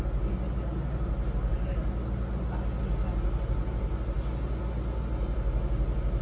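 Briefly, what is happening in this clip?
Steady low hum inside the cabin of a parked BYD K9 battery-electric bus, from its running on-board equipment.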